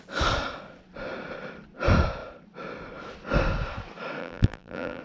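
A man breathing hard, in and out in quick succession, out of breath from fighting a big fish. A single sharp click sounds about four and a half seconds in.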